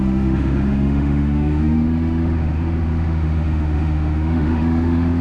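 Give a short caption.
Triumph Speed Triple RS three-cylinder engine through a Scorpion titanium exhaust while riding.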